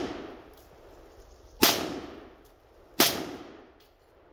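Three semi-automatic shots from a 16-inch carbine-length PSA AR-15 firing brass-cased .223: one right at the start, then two more about a second and a half apart, each ringing out with a long echo. The rifle cycles the brass ammunition between shots.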